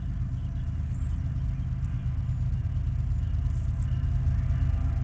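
Low, steady diesel engine rumble that slowly grows louder: the approaching BNSF train's two GE ES44AC locomotives.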